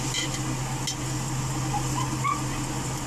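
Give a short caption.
A metal spatula scraping and clinking against a wok now and then as pieces of fried pork belly are scooped out of the rendered fat, over a steady low hum.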